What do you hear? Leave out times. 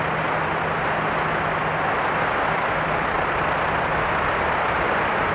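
Air traffic control radio static: a steady rush of hiss with no voice on the channel, switching on and off abruptly.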